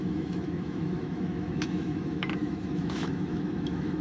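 Hand hammer striking red-hot steel bar laid over the anvil's edge, about five separate blows a little under a second apart, one with a short ring. The blows set in a mark for the axe eye. A steady low hum runs underneath.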